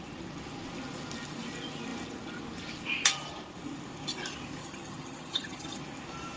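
Slotted metal spoon stirring a thick curry in an aluminium kadhai, clinking against the pan a few times, the loudest about halfway through, over a steady low hiss of the curry cooking on the gas stove.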